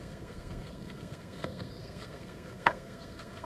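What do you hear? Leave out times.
Small detailing brush scrubbing a foam-covered alloy wheel: a soft, steady bristle swishing, broken by a few sharp clicks where the brush knocks the rim.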